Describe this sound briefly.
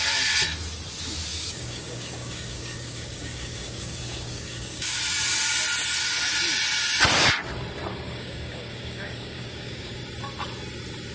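Compressed air hissing in three long spells as a dump truck tire is aired up on its rim, each spell starting and stopping abruptly. There are two sharp pops.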